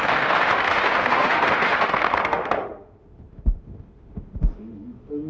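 Audience applause, a dense crackle of many hands clapping, which dies away about two and a half seconds in. Two short dull thumps follow about a second apart.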